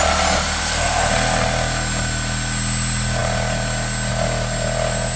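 Electric power tool spinning up and cutting steadily with a high whine for about six seconds, then winding down as it is released near the end.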